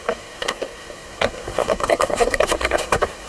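Small screwdriver working the set screw of a rear-view mirror's windshield mount: a few scattered light clicks, then a quick run of small ticks and scrapes about halfway through.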